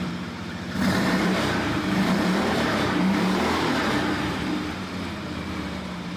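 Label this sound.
engine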